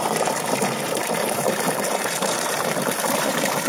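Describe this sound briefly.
Garden hose stream pouring and splashing steadily into the water of a plastic kiddie pool.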